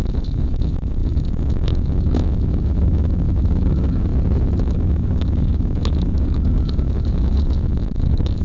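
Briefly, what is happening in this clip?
Car's road noise inside the cabin, picked up by a dashcam: a steady, loud low rumble of engine and tyres at driving speed.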